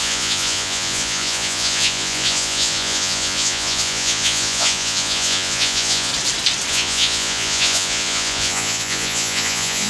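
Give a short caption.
A heavy downpour of rain: a steady, dense hiss with many separate drops striking close by.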